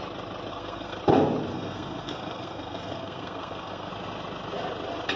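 Dump truck's diesel engine idling steadily, with a loud, sudden clatter about a second in, as from a rake or shovel striking the asphalt.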